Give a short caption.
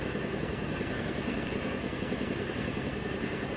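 Rice milling machine and the engine that drives it running steadily at constant speed, a loud unbroken machine drone.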